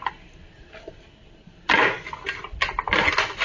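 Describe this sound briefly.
Chopped onion, garlic and chilli pieces scooped by hand off a steel plate and dropped into a steel mixer-grinder jar, clattering and rustling in irregular handfuls.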